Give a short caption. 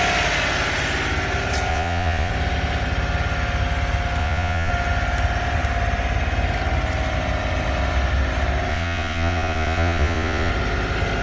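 Honda Acty HA4 4WD kei truck's small three-cylinder engine idling steadily. The sound grows slowly louder.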